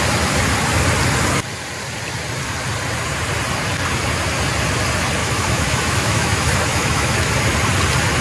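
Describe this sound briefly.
Whitewater pouring over a stepped river weir.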